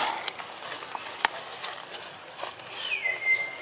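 Light rustles and scattered taps, with one sharp tick about one and a half seconds in. Near the end a thin, whistle-like call drops in pitch and then holds steady for most of a second.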